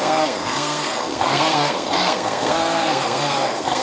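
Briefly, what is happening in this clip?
Stihl two-stroke chainsaw cutting into a birch log, its engine revving up and easing off again and again as the chain bites into the wood.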